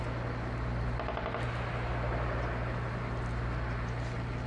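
A short, distant burst of automatic fire from a vehicle-mounted machine gun, about five rounds in half a second, a little over a second in, over a steady low rumble.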